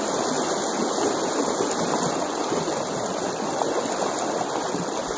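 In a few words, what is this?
stream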